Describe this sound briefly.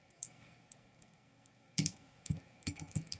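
Typing on a computer keyboard: two bursts of rapid key clicks, with single clicks scattered between them.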